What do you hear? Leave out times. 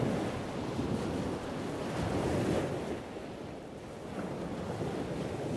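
Ocean surf breaking on a beach, with wind buffeting the microphone.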